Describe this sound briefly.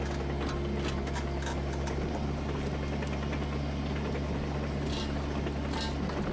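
Kubota KX121-3 mini excavator's diesel engine running steadily under work.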